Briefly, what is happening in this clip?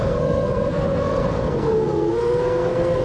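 Brushless motors and propellers of an iFlight Chimera7 Pro 6S 7-inch FPV quadcopter whining in flight.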